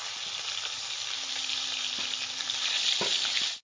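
Pieces of river fish sizzling as they fry in hot oil in a kadai, with a metal spatula scraping the pan once or twice. The sizzle drops out suddenly near the end.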